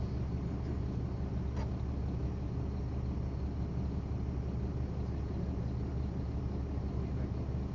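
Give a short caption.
Caterpillar C13 ACERT diesel engine of a NABI 40-ft transit bus running at a steady, unchanging low pitch, heard from inside the bus.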